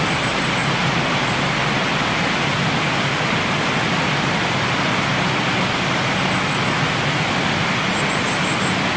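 Waterfall: a steady rush of water falling over rock, unchanging throughout.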